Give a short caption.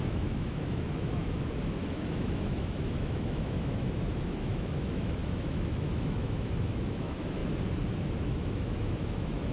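Steady rushing of water pouring over a dam spillway close by, with wind buffeting the microphone.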